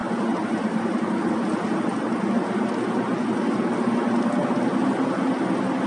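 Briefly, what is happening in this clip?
Steady road and engine noise of a car cruising at highway speed, heard from inside the cabin: an even, low hum of tyres and drivetrain that holds level throughout.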